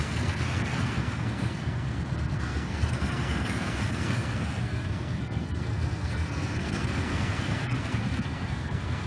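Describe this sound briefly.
Train passing along the line: a steady, loud rumble of wheels and running gear that holds at much the same level throughout.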